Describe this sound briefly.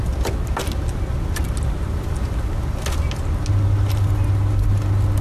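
Male Eurasian bullfinch feeding at a tray of sunflower seeds: irregular sharp clicks and taps of its beak cracking seeds and knocking the husks and feeder.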